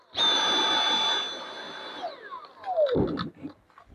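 Dyson V8 cordless vacuum's handheld motor unit run in short trigger presses, with a high whine. At the start it winds down with a falling whine. It starts again a little under half a second in, runs steadily for about two seconds, then winds down again with a falling whine.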